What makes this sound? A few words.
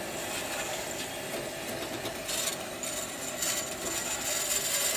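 band saw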